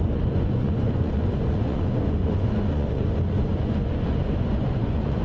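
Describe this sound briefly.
Cabin noise inside an E5 series Shinkansen car while the train runs: a steady rumble and rush that holds even throughout, with a few faint steady tones in it.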